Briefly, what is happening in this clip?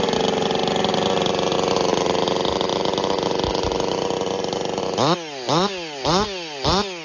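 Husqvarna 346 XP two-stroke chainsaw, ported, dual-piped and tuned to about 14,000 rpm, running hard.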